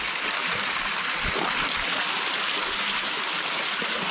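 Mountain stream running, a steady rush of water, with a single light knock about one and a half seconds in.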